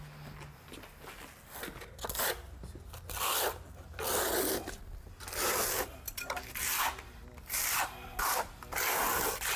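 Hand trowel spreading and smoothing wet cement overlay along the edge of a concrete slab: repeated scraping strokes, about one a second, starting about one and a half seconds in.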